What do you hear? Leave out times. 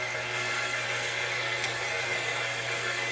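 Acra tool and cutter grinder humming steadily, with scattered light metallic clicks and taps from tools being handled.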